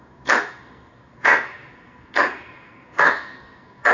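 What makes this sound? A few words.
impact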